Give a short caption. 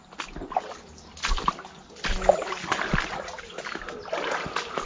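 Irregular water splashing and sloshing, a hooked salmon thrashing at the surface as it is played on the rod.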